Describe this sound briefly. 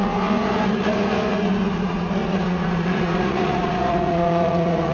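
Inside the cabin of a Honda Integra Type R (DC5), its 2.0-litre four-cylinder K20A engine running at moderate revs, the engine note slowly rising and falling several times as the car is driven at an easy pace around a racing circuit.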